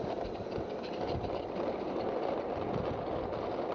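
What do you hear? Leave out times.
Small live-steam garden-railway locomotive hauling a long train of vans: a steady rattling run of wheels on the rails, with steam exhaust.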